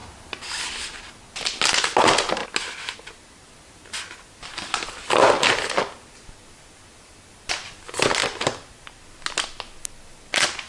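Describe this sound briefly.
Face sheet mask sachets crinkling as a hand shuffles them and packs them upright into a plastic storage box. The crinkling comes in about a dozen separate handfuls with short pauses between.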